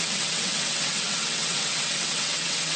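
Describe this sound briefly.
High-speed CNC milling spindle turning a miniature ball-nose end mill at 20,000 RPM while it cuts hardened 50 HRC medium-carbon steel. It is a steady hiss with a low, constant hum underneath.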